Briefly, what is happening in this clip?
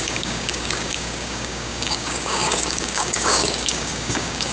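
A hairless Xoloitzcuintli dog eating chopped food from a bowl: irregular wet chewing and licking with many sharp little clicks. The dog has only four fangs and no other teeth.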